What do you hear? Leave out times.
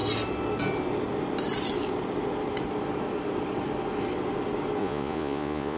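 Vegetables stir-frying in a stainless-steel wok.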